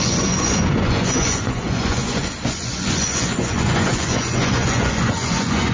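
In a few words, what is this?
train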